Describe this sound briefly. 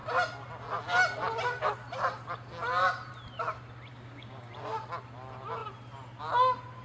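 Canada geese honking.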